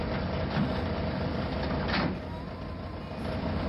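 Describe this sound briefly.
Steady, loud mechanical rumble.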